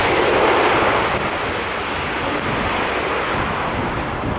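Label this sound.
turboprop aircraft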